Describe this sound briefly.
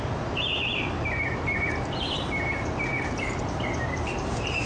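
A songbird singing.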